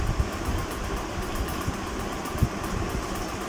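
Steady hum of a running electric fan in a quiet room, with faint scratching of crayon strokes on paper.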